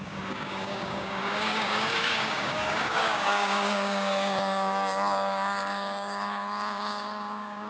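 Fiat Cinquecento rally car at full racing pace through a bend, engine revving hard with a rush of tyre and road noise as it passes about one to three seconds in. It then drives away with the engine note held high and steady.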